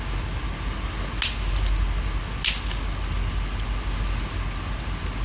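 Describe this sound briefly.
Fatwood burning in a tin-can stove, giving a few sharp, irregularly spaced cracks.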